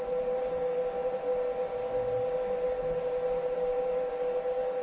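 Turret milling machine running with a steady whine of constant pitch while its table traverses over to the next hole.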